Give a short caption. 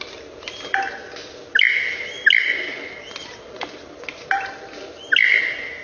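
Superb lyrebird calling in display: a series of loud, sharp notes, each a quick downward sweep that rings on briefly, about eight of them at uneven intervals.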